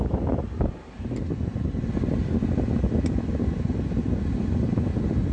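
Steady low rumbling noise inside the cabin of a Kia Sportage turbo-diesel, dipping briefly about a second in.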